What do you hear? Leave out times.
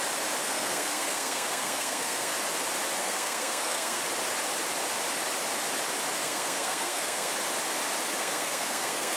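Rushing water of a rocky mountain stream, white water running over boulders.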